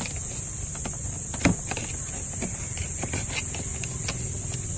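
Small clicks and taps of a plastic interior car door handle and its metal link rod being worked into the door panel, with one sharper click about one and a half seconds in.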